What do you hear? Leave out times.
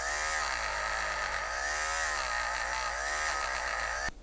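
Small rotary tool spinning a felt buffing wheel against a die-cast car body to polish the paint, its motor whine swinging up and down in pitch over and over.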